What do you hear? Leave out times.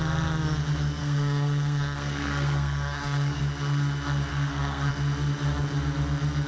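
Multirotor drone's electric motors and propellers humming steadily while hovering, heard close up from the camera mounted on the drone.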